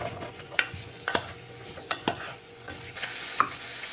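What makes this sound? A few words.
knife chopping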